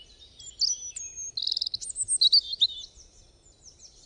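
Birdsong: a quick run of high chirps, whistled notes and trills from more than one bird, loudest in the first three seconds, then fading out.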